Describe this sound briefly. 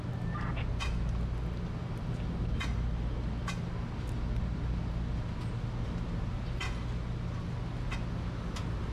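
A steady low engine-like hum runs throughout. Scattered sharp clicks are heard over it.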